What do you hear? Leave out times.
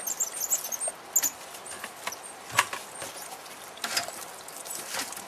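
Baby coatis moving about.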